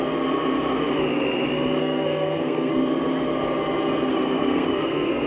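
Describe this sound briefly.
Sebo Duo carpet machine running as it is pushed over the carpet, its twin counter-rotating brushes agitating a pre-sprayed cleaning agent into the fibres. A steady motor hum with a high whine that dips slightly in pitch a couple of times.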